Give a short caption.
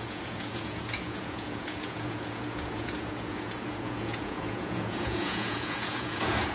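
Stuffed bread patties shallow-frying in a thin film of oil in a nonstick pan on low heat: a gentle sizzle with scattered small crackles.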